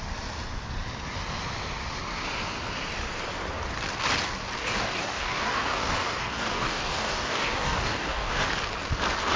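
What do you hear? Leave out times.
Large blue plastic tarp rustling and crackling as it is unfolded and pulled out across asphalt, over wind noise on the microphone.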